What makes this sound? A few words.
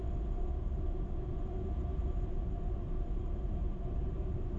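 aircraft cockpit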